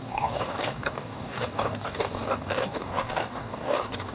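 Two people biting into and chewing fried chicken tenders, a string of irregular crunches and mouth sounds.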